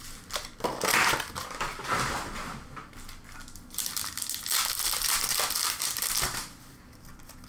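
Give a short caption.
Hockey card packs being handled and torn open.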